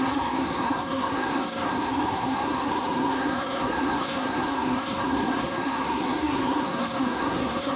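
Short hissing bursts from an aerosol can of Tamiya TS-95 spray lacquer, about eight in all, each under half a second and mostly in pairs, over the steady hum of a spray booth's extraction fan.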